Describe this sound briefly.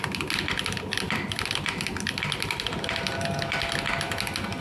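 Coder 66 full-aluminium mechanical keyboard being typed on: a fast, continuous run of keystrokes.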